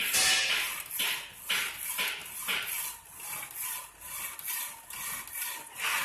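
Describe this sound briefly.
Metal-cutting power saw cutting through a steel bar clamped in its vise.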